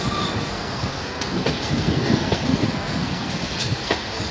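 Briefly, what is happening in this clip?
Freight cars of a CN train rolling steadily past: continuous wheel-on-rail rumble with irregular clicks and clanks as the wheels run over the rail joints.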